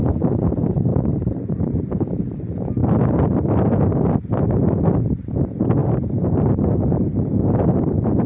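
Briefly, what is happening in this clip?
Wind buffeting the phone's microphone in irregular gusts, a loud rumbling rush with no pauses.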